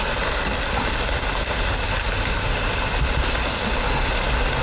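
Battered bacon strips deep-frying in hot oil in an electric deep fryer: a steady sizzle with scattered small crackles.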